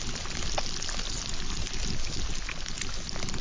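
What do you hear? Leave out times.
Eggs frying in two cast iron skillets over a campfire.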